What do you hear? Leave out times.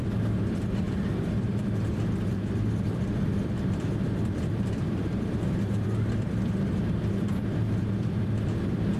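Cabin noise of a Boeing 767-300 airliner taxiing: a steady low drone with an even hum from the engines at taxi power.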